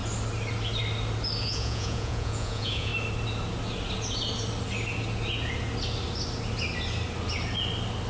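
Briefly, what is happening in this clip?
Songbirds chirping and trilling, many short calls overlapping, over a steady low rumble of outdoor background noise.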